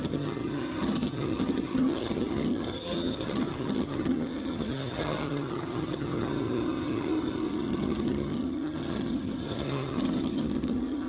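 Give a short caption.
Yamaha YZ250 two-stroke dirt bike engine being ridden hard on a trail.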